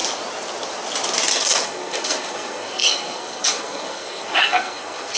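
Rainbow lorikeet bathing in a shallow tub of water: a flurry of wing flutters about one and a half seconds in, then four or five short, sharp, high chirps and flaps.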